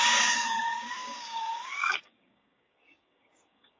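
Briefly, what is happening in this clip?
Power drill with a twist bit drilling out a rivet that holds the A-pillar molding.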